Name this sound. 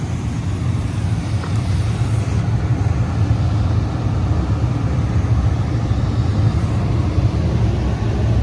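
truck engine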